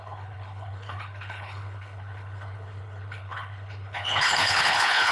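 A few faint handling clicks, then about four seconds in a loud, fast rattling buzz starts suddenly: the coil-spring motors of Lanard pull-cord toy trucks unwinding as the trucks are let go.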